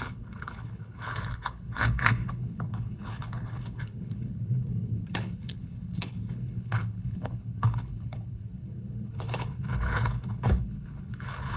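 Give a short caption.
Small knife slitting long green chilies lengthwise on a wooden cutting board: irregular small crunches of the chili skin, scrapes, and taps of the blade on the board. A faint steady low hum runs underneath.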